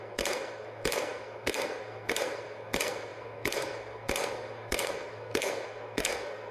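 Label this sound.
carbine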